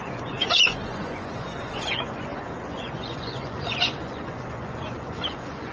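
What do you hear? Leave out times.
Birds chirping: short, sharp calls at irregular intervals.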